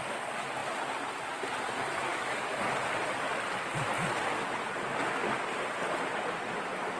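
Steady rush of flowing water, an even hiss with no breaks.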